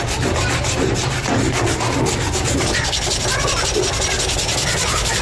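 A hand brush scrubbing rust off a wet iron axe head in a steel bowl, a rapid back-and-forth rasp. One sharp knock a little under one and a half seconds in; the sound cuts off abruptly near the end.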